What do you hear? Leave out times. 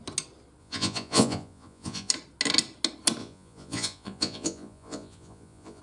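Irregular clicks and taps of a screwdriver turning the screws that draw a Stihl TS 420 engine's two metal crankcase halves together, with the case being handled.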